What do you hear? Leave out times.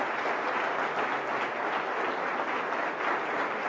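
Congregation applauding.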